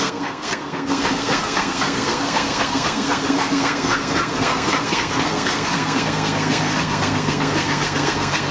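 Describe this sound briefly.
Steam locomotive working hard up a grade as a banking engine: a fast, even beat of exhaust chuffs with hissing steam, together with the carriages' wheel and rail noise.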